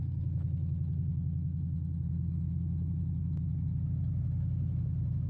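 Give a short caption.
Cammed 350 small-block V8 in a 1981 Chevy Caprice idling through headers and straight pipes with no mufflers or catalytic converters, steady and loud.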